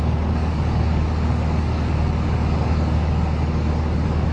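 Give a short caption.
Cessna 150's Continental O-200 four-cylinder engine and propeller droning steadily in cruise flight, with airflow rushing past the airframe, heard inside the cockpit.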